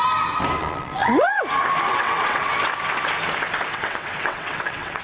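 Crowd cheering and applauding, with a loud rising-and-falling whoop from one voice just under one and a half seconds in. The clapping fades toward the end.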